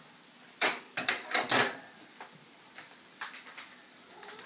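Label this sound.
microwave door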